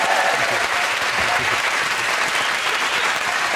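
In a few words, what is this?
audience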